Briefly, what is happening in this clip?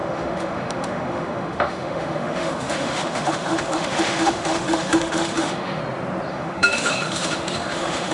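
Wire whisk stirring chocolate batter by hand in a glass bowl: a continuous quick swishing and scraping of the wires against the glass.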